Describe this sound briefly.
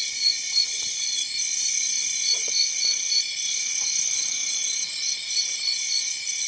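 Night chorus of rainforest insects and frogs: a steady wall of high-pitched trilling and shrilling, with pulsing calls that stand out now and then.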